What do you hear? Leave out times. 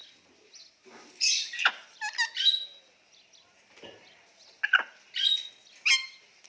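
Parrot calling.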